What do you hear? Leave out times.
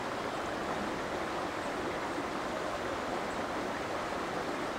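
River water running steadily.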